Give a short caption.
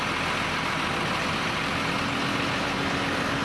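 Truck engines running steadily, a low hum.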